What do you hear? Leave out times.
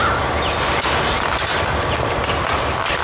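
Small garden birds chirping and singing.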